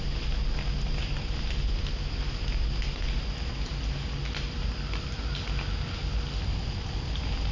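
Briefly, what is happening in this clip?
Acorns dropping from oaks and pattering onto dry leaf litter, a scattered run of sharp ticks that sounds like light rain. A low steady rumble and a thin steady high tone lie underneath.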